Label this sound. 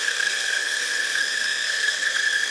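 bandsaw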